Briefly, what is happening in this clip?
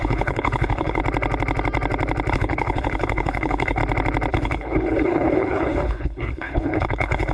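Dye DM7 electropneumatic paintball marker firing a rapid, evenly spaced stream of shots.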